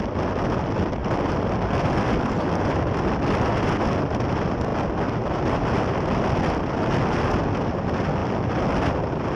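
Steady rushing wind and road noise from a car driving at highway speed, with wind buffeting the microphone.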